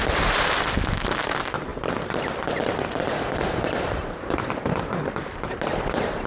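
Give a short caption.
Fireworks and firecrackers going off all around in a dense, continuous barrage, with many overlapping bangs and crackles and no pause.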